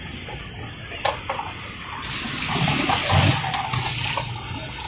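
Potato fries sizzling in hot oil in a deep fryer, a hiss that swells from about two seconds in. A few sharp metal clicks come from the wire fry basket and scoop.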